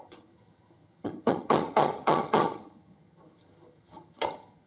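Hammer taps on a horizontal bandsaw's loosened work table, nudging it square to the blade: a quick run of about six knocks with a short metallic ring, then two more near the end.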